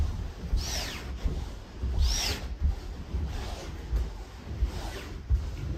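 Footsteps climbing carpeted stairs: soft, dull thuds with a few short squeaks that rise and fall in pitch, one about a second in, one about two and a half seconds in, and one near the end.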